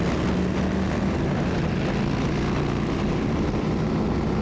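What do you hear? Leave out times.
Cruiser motorcycle engine running steadily at highway cruising speed, a constant low drone with wind rushing over the microphone.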